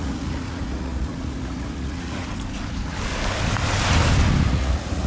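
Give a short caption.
Surf washing onto the beach, with wind buffeting the microphone as a steady low rumble.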